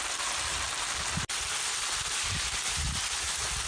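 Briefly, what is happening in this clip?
Oily masala gravy with stuffed brinjals sizzling steadily in a frying pan over a wood fire, with irregular low thumps.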